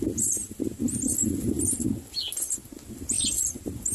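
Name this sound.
nestling birds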